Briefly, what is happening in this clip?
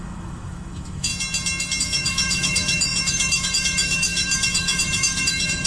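Railroad grade-crossing warning bell ringing in rapid, evenly repeated strikes, signalling an approaching train as the crossing lights flash and the gates lower.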